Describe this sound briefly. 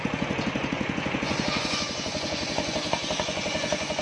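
Home-built circular saw bench ripping waru (sea hibiscus) wood into battens. The drive runs steadily, and the cutting noise grows louder and brighter several times as the blade works through the wood, easing in short gaps between cuts.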